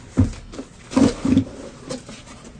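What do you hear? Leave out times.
Cardboard shipping case being opened by hand: flaps scraping and rustling.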